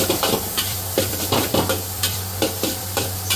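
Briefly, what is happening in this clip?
Fried rice sizzling in a wok as a metal spatula stirs it, scraping and knocking against the pan over a steady low hum.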